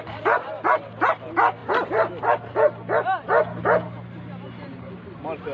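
A dog yapping in a quick run of short, high yelps, about three a second, that stop about three and a half seconds in. A low steady hum runs underneath.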